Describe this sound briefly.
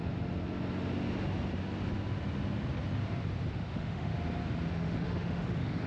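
Honda Gold Wing DCT's flat-six engine running under way, with steady wind rush.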